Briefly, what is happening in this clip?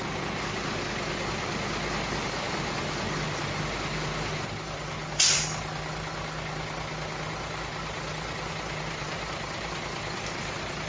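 Heavy diesel dump truck engine running steadily at low revs.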